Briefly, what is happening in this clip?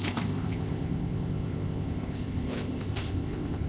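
Water splashing and dripping as wet Alaskan malamutes move about in a shallow paddling pool.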